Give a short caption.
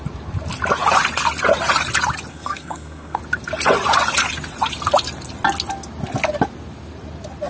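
Water trickling and splashing in a series of short bursts.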